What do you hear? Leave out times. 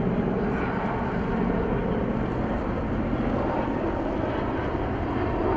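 Mil Mi-26 heavy-lift twin-turbine helicopter flying, a continuous drone of rotor and turbine noise.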